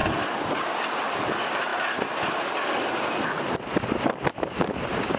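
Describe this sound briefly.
Hurricane-force wind blowing in a steady, noisy roar.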